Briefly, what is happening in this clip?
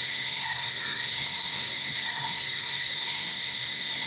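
Steady, high-pitched chorus of insects.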